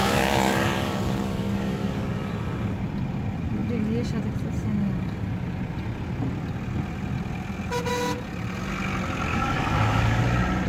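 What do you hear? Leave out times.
Small car's engine and road noise heard from inside the cabin while driving slowly through town traffic.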